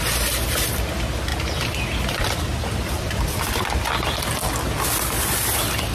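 Onion soup mix packet crinkling and rustling in the hands as it is opened, in short scattered crackles, the sharpest about three and a half and four and a half seconds in.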